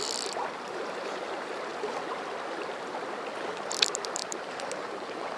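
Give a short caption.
River current rushing steadily.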